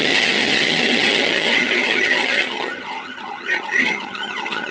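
A loud, even rushing noise for the first half, then a police siren yelping in quick rising-and-falling sweeps from about two and a half seconds in, getting louder toward the end.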